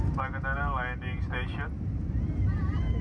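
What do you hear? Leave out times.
Airbus airliner cabin noise on approach: a loud, steady low rumble of the engines and airflow.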